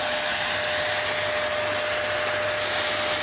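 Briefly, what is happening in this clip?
Delta ULV cold fogger (5-litre disinfection sprayer), its electric blower motor running steadily while pushing out a fine mist: an even rushing hiss with a steady whine.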